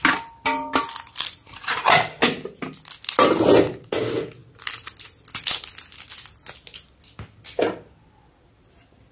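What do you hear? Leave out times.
Hands handling and opening plastic and tin packaging: rustling, crackling and tearing sounds in three bursts with quiet pauses between, as small foam pieces are tipped into a glass dish of foam beads.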